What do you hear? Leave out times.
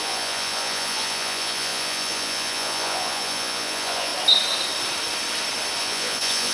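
Referee's pea whistle.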